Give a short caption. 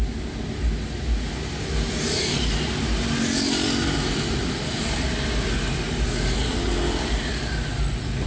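Street traffic heard from a moving vehicle: a continuous low rumble of engine and road noise. Cars and motorcycles pass close by.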